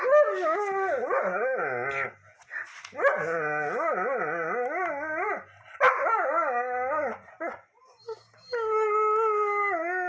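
Dog howling in four long calls that waver up and down in pitch, each a second and a half to two and a half seconds long, with short pauses between them.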